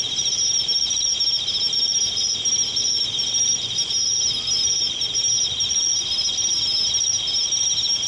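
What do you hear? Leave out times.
A chorus of crickets, several high-pitched trills running together without pause.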